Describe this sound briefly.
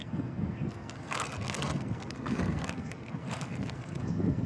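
Footsteps crunching and crackling through dry fallen leaves on grass, a steady run of crisp little crackles as someone walks.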